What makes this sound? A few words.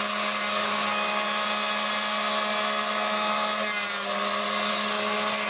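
drill sharpener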